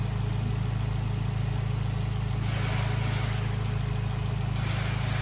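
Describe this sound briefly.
Abarth 124 Spider's 1.4 MultiAir turbo four-cylinder engine idling steadily at an even pitch.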